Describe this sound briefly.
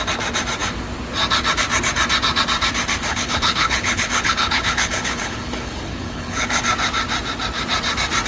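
Sandpaper on a straight leveling stick rubbed back and forth lengthwise over an electric guitar's metal frets, leveling the frets across the fretboard.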